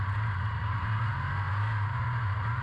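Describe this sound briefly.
360 sprint car's V8 engine running hard at racing speed, heard from the cockpit: a loud, steady engine drone with little change in pitch.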